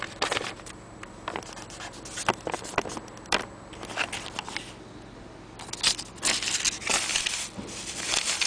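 Handling noise: irregular clicks and light knocks, with longer rustling stretches from about five and a half seconds in.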